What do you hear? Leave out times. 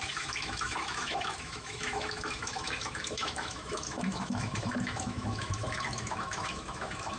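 Gravity-fed rainwater toilet refilling after a flush: water swirling in the bowl and running steadily into the tank through a float valve.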